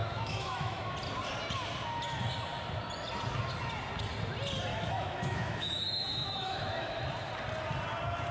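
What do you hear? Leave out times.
Basketball game in a large gymnasium: a ball bouncing on the hardwood floor, with players' and spectators' voices echoing throughout.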